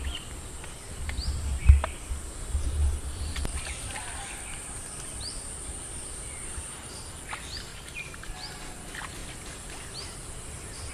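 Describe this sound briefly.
Rural outdoor ambience.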